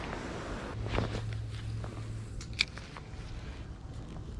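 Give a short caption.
Spinning rod and reel handled while casting and retrieving a lure.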